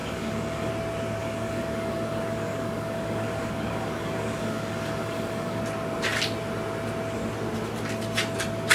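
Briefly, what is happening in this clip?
EMD SW1200 switcher locomotive's diesel engine running steadily, a constant drone with a held whine over a low hum.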